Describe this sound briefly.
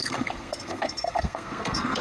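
Irregular plastic clicks and knocks as the plastic motor housing cover of a desk fan is fitted and pressed into place by hand, with about eight sharp knocks.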